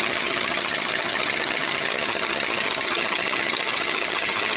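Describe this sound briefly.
Swaraj tractor's diesel engine running steadily at idle, driving the power steering while the steering cylinder is stroked in and out.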